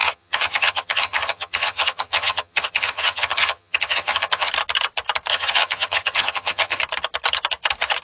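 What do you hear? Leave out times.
Rapid computer-keyboard typing, key after key in quick runs with a few brief pauses between them.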